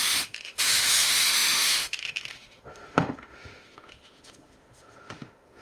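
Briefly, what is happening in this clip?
Bostik aerosol spray adhesive hissing out of the can in two bursts.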